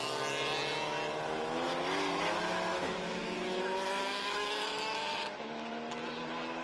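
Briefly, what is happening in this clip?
Several racing cars driving past one after another, their engines accelerating with the pitch climbing steadily.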